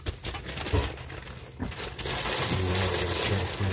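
Plastic freezer bag crinkling as frozen green peppers are taken out of it, after a couple of light knocks in the first second.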